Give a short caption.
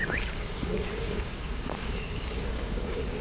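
Open-air hillside ambience.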